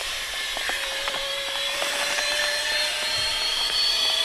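A droning motor whine whose pitch rises slowly and steadily, over a steady hiss, with a few faint ticks.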